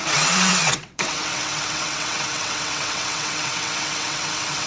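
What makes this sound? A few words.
drill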